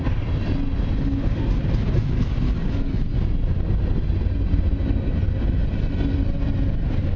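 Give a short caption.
A long freight train's cars rolling past at close range, autoracks giving way to covered hoppers, with a steady rumble and rattle of steel wheels on the rails.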